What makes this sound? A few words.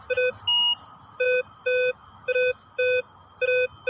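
metal detector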